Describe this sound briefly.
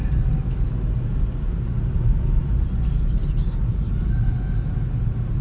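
Steady low rumble of a car driving, heard from inside the cabin, with tyre and road noise from a rough, dusty road surface and a few faint small ticks and rattles.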